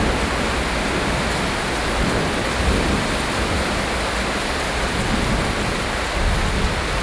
Upcoming thunderstorm, Zoom H4n+ Soundman OKM II +Rode NT4, Binaural recordings
Taipei City, Taiwan